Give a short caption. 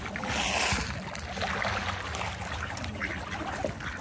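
Mallard ducks quacking and splashing on the water as they scramble for scattered feed.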